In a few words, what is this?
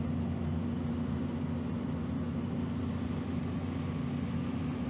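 bus engine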